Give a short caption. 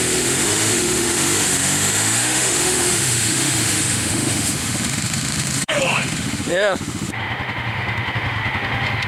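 ATV engine running and revving as it churns through a muddy, water-filled trail, its pitch rising and falling.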